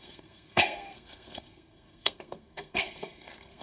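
Light clicks and knocks of a metal mud-flap bracket and plastic push-in fastener being handled and fitted against the underside of a van's wheel arch. One louder knock comes about a second in, then a quick cluster of clicks near the end.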